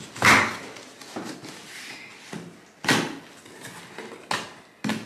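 Packing tape on a cardboard box being slit with a blade and the cardboard flaps pulled open: about half a dozen short scraping rips, the loudest about half a second in.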